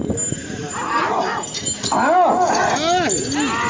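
Men yelling in repeated rising-and-falling cries, louder from about two seconds in, as handlers and onlookers urge on a pair of bulls dragging a stone block, over a low crowd rumble.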